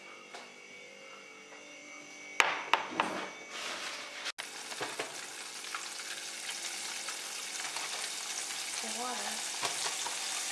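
Flour-coated chicken pieces frying in hot oil in a saucepan, a steady sizzle from about halfway through. Before it, a few sharp knocks against a quiet kitchen hum.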